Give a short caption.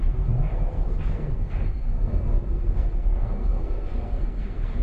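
Gondola lift station machinery running: a loud, steady low rumble with scattered knocks and clanks as the cabin is carried through the station.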